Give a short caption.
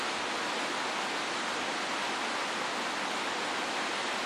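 Rushing water of a mountain torrent.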